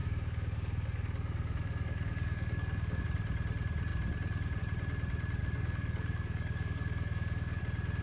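A BMW R1250RT's boxer-twin engine idling steadily with an even low pulse. A thin, steady high whine comes in about two seconds in.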